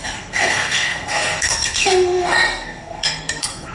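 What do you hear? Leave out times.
A spoon clinking and scraping against a ceramic mug in a string of short, sharp taps while a toddler is fed from it.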